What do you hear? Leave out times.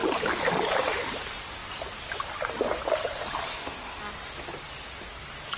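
Water splashing and dripping from canoe paddle strokes.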